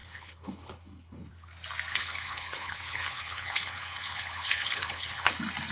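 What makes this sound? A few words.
water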